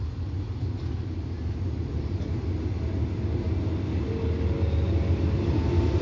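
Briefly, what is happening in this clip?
Diesel locomotive hauling a passenger express train into a station. Its low engine rumble grows steadily louder as it approaches and draws alongside.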